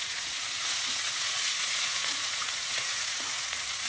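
Washed curry leaves sizzling and crackling in hot oil with fried spices in a small pan just off the flame, stirred with a spoon. The steady hiss is the water on the fresh leaves frying off.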